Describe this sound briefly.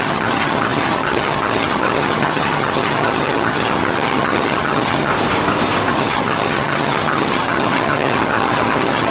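Bobst Ambition folder-gluer running: a steady mechanical clatter of its belts and rollers, with fine repeated ticks over a constant hiss.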